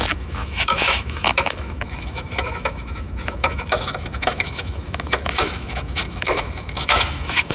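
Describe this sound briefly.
Screwdriver prying off the clips that hold an ABS unit in a car's engine bay: scattered clicks, taps and short scrapes.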